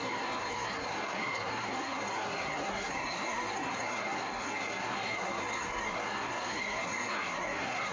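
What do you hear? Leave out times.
A 1954 John Boyd & Co locomotive turntable turning, with a steady mechanical hum of several pitches from its drive and running gear.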